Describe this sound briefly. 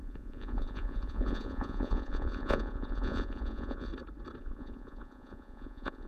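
Riding noise from a bicycle-mounted camera: wind rumbling on the microphone, with tyre and road noise and frequent small rattles and knocks from the bike.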